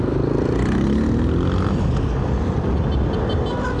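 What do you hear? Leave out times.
Honda Bros 160's single-cylinder engine running under a steady rumble of wind on the microphone.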